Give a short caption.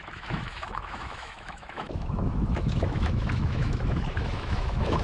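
Wind buffeting the microphone over water splashing around a kayak on a choppy sea.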